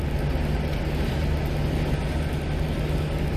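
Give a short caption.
A car driving, heard from inside the cabin: a steady low engine and road hum with tyre noise.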